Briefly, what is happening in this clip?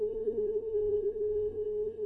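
Metal car parts clattering.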